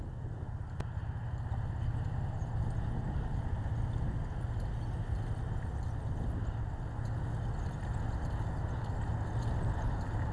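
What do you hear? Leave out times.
A motor vehicle running, with a steady low rumble throughout.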